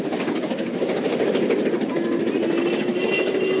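Steam-hauled passenger train running across a viaduct: a steady rumble of wheels and exhaust, with a steady tone joining about halfway through.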